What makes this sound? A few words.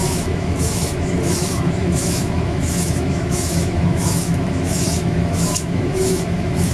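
knife cutting corn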